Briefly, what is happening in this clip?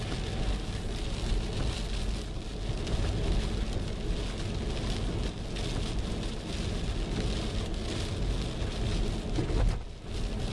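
Rain falling on a moving car's windshield and body, heard from inside the cabin, over the steady rumble of tyres on a wet road.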